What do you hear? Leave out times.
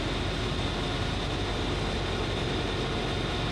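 Steady jet aircraft engine noise: a high whine over a rumble, which changes abruptly in level and tone a few times.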